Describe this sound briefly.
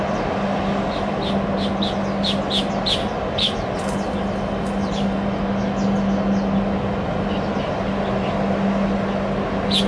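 Steady engine drone with a constant low hum over an even rush of noise.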